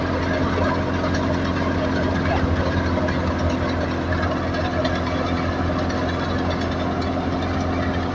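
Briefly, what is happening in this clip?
Belt-driven wheat thresher running steadily, powered by a tractor's diesel engine: a constant mechanical drone with a steady engine hum underneath and the rattle of the threshing drum over it.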